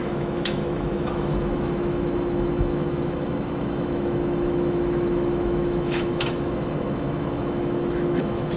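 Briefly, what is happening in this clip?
A steady machine hum with a low tone, with scattered light clicks and knocks of metal hardware being handled.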